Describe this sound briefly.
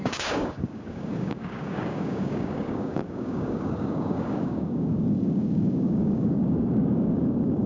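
MD 530F light attack helicopter in flight with its weapons firing.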